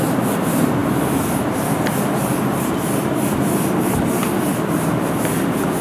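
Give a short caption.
Hand-held whiteboard eraser rubbed across a whiteboard in rapid, repeated back-and-forth strokes, wiping off marker writing.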